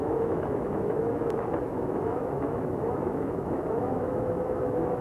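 A grid of 1973 Formula One cars, mostly Cosworth DFV V8s, revving while waiting for the start. Several engines are blipped at once, so their pitches rise and fall over one another.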